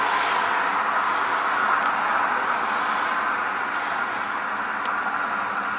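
Steady background rush of noise with a faint low hum underneath, no distinct event.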